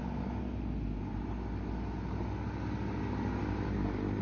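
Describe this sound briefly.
Road traffic passing.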